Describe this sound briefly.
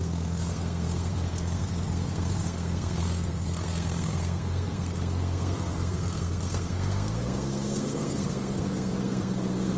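Ford 640 tractor's four-cylinder gasoline engine running steadily while the tractor is driven.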